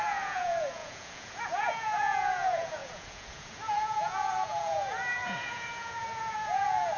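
Men's voices giving about four long, high held calls, one after another and sometimes overlapping, each sliding down in pitch at its end, over the steady rush of a waterfall.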